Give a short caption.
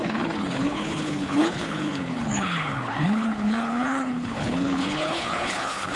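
Porsche 911 GT3 rally cars' flat-six engines at full race revs, the pitch repeatedly climbing and dropping through gear changes and lifts into corners.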